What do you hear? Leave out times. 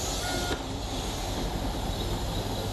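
A diesel-hauled train running by, its wheels squealing thinly on the rails at times, with scattered clicks from the track.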